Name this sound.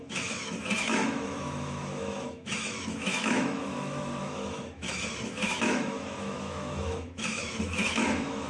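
wick making machine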